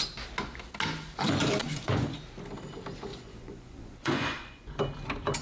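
Metal clinks, knocks and rattles from hand work on a go-kart's chassis and chain drive, coming in irregular bursts with a quieter stretch in the middle.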